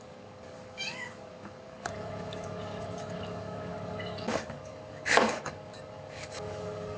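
A house cat meows once, a short rising call about half a second in. Later a steady hum runs underneath, broken by two short loud noises near the middle.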